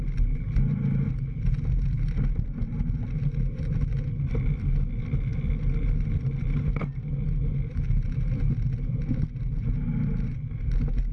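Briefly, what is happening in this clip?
Mountain bike riding fast over leaf-covered dirt singletrack, heard through a camera mounted on the bike: a loud steady rumble of wind and trail vibration with scattered rattles and knocks as the bike goes over bumps.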